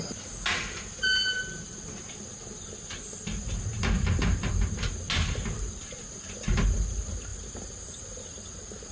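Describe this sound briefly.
Insects chirring steadily in a high, even band.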